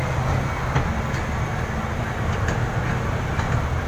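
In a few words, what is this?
haul truck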